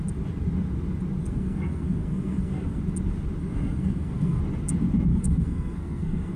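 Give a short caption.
Steady low rumble of an electric passenger train running at speed, heard from inside the carriage.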